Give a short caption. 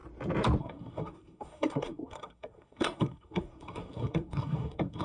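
Sewing machine stitching slowly, one stroke at a time, through a thick point of layered cotton. It gives irregular clicks and knocks.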